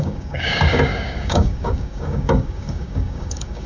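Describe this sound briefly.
Wrenches and brass pipe fittings clicking and knocking at scattered moments as a threaded valve fitting on a copper pipe is tightened.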